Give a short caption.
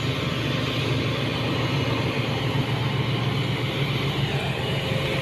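Kobelco SK200 excavator's diesel engine running steadily, a constant low drone.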